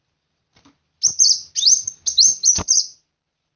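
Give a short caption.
Kolibri muncang sunbird singing.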